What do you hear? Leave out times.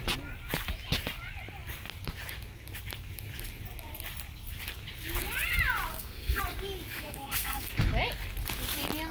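Children's voices talking and calling out at a distance.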